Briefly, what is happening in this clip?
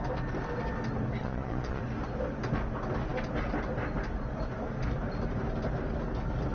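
Tram running along street track, heard from on board: a steady low hum with many irregular clicks and knocks as the wheels pass over rail joints and points.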